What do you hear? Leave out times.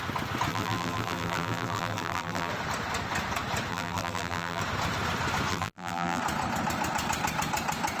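Diesel engines of mobile rice-mill trucks running as they drive in convoy, a steady fast chugging.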